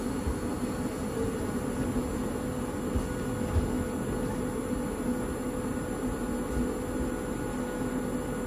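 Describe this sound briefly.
Old Hakone Tozan Railway electric railcar running, heard from aboard, with a steady rumble.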